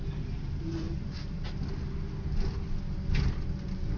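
Cabin noise inside a BKM 32102 trolleybus: a steady low rumble with a faint hum, and a couple of brief rattles.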